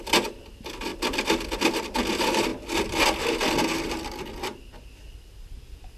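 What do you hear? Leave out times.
Gritty scraping and rattling of gravel and sand being worked during a high banker cleanout: one sharp knock.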